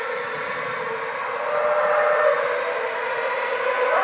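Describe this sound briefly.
2012 Formula One car's 2.4-litre V8 engine heard from a distance.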